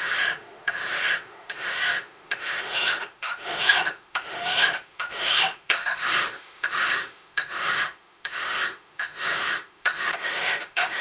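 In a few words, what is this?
hand file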